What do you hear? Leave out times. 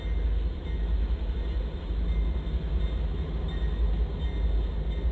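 A freight train's consist of several diesel-electric locomotives passing, engines running with a steady low rumble and faint ticks from the wheels on the rails.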